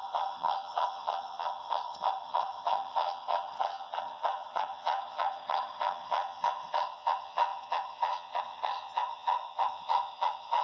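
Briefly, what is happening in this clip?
Sound-equipped model steam locomotive in Southern 610 livery.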